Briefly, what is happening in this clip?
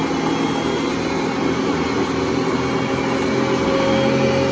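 Ecovacs Deebot T9 robot vacuum cleaning a rug: its suction fan and motors run with a steady hum and a faint high whine.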